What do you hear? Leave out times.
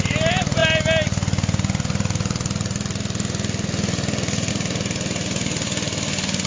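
Small engine of a homemade ride-on lawnmower running steadily.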